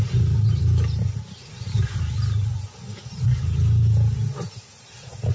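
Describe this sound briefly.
Lions growling: a series of low, rumbling growls with short pauses between them.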